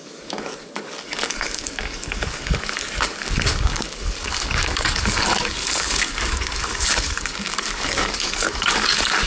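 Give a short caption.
Mountain bike riding down a rocky, leaf-strewn dirt trail: tyres crunching over dry leaves and loose stones, with dense clicks and rattles from the bike over the bumps.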